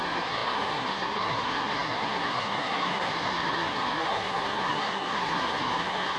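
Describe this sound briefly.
Shoshone Falls, a large waterfall on the Snake River, pouring over its rock rim into the plunge pool: a steady, unbroken rush of falling water.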